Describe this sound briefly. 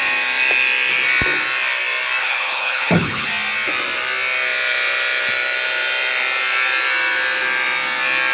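Small battery-powered toy boat's electric motor and propeller running with a steady buzz, with scattered knocks and clicks throughout.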